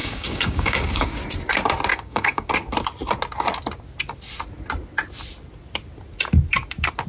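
Light, irregular clicking and tapping of plastic toy food pieces against a plastic toy plate and a doll's face, as pretend pizza and strawberries are picked up and fed to a doll, in two clusters with a lull in between.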